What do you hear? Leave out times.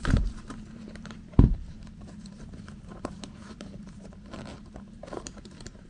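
Handling of a Dr Martens Eviee leather Mary Jane shoe: rustling and small clicks as its metal buckles and straps are worked.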